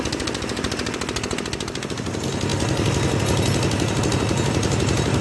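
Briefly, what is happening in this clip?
A small stationary engine runs a belt-driven cotton gin, which separates cotton lint from the seed: a steady, rapid mechanical clatter.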